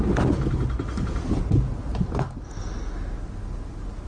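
Handling noise as the camera is moved and zoomed in close: a few light clicks and knocks, the sharpest about two and a half seconds in, with a brief faint whine just after, over a low hum.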